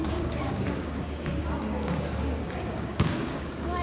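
A basketball bouncing on a hardwood gym floor, with spectators talking in the stands; one louder thud about three seconds in.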